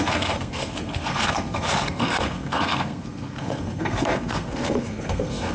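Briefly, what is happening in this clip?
Folded cardstock dials of an origami combination lock being turned by hand: a run of dry paper clicks, scrapes and rustles.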